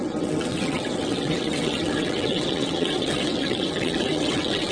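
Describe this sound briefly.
Gas wok burner running with a steady rushing noise under a wok of hot oil.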